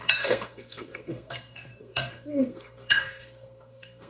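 Metal fork clinking and scraping on a porcelain plate while eating, with three sharp ringing clinks: just after the start, a little past two seconds in, and about three seconds in.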